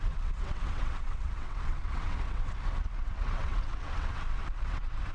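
Tractor engine running steadily under load as it pulls a mounted plough through the soil.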